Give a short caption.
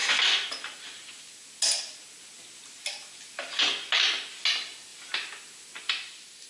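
Scattered knocks and clatter as the wood lathe's tool rest is set and tools are handled.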